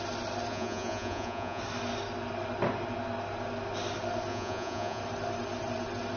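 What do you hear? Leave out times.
Wood lathe running steadily with an even motor hum as it spins a wooden vase for wax finishing.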